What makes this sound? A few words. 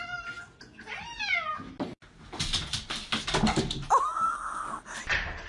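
cat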